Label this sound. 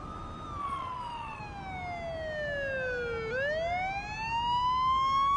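siren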